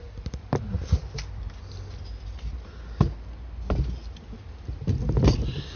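Scattered clicks and knocks as a laptop is shifted on an aluminium laptop stand and the stand's hinged arms are handled, with a cluster of louder knocks near the end.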